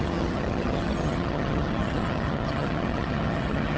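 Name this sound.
road traffic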